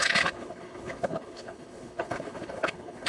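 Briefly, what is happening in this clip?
Hands handling plastic electrical connectors and wiring on fuel injectors in an injector test bench: scattered light clicks and rustles.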